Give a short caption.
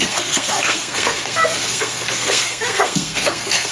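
Week-old golden retriever puppies squeaking and whimpering.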